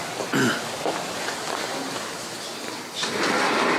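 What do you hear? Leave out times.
A sliding glass patio door rolling along its track with a rising rush.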